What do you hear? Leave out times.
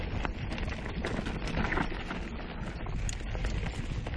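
Mountain bike riding down a rough dirt and rock singletrack: tyres crunching over the ground and a constant rattle of quick knocks and clatters from the bike over bumps, with wind rush on a chest-mounted camera's microphone.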